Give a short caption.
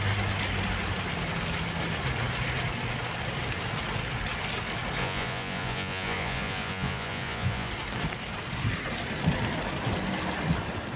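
Steady road noise inside a moving car on a wet road in the rain: tyre and engine noise.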